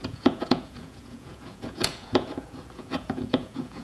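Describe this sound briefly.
Scattered, irregular sharp metal clicks and taps of a 10 mm socket wrench being worked onto the fog-light bracket bolt inside a car's front bumper.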